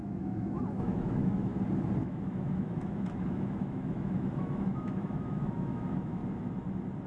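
Steady low rumble of an Airbus A330 cabin, with engines and air conditioning running, heard from inside the airliner as it taxis after landing.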